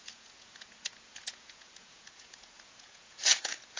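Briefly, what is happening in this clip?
A pack of football trading cards being torn open, its wrapper crinkling in bursts.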